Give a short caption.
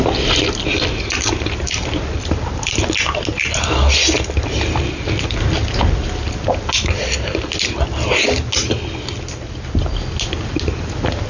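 Close-miked eating by hand of fufu with ogbono soup: chewing and wet smacking mouth sounds, with many irregular sharp clicks.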